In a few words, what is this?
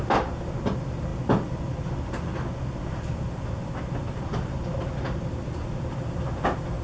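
steam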